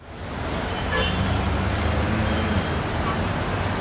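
Road traffic noise fading in: a steady low rumble of vehicles with a held engine tone, and a short horn-like tone about a second in.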